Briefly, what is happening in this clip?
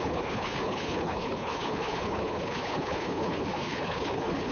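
Indian Railways ICF passenger coaches of an express train passing close by at speed: a loud, steady rumble with the clatter of wheels over rail joints.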